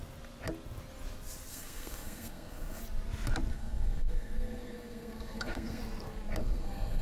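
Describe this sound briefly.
DJI Mini 3 Pro quadcopter's propellers buzzing in flight, the pitch rising and falling as the drone changes speed, over a low rumble, with a few sharp clicks.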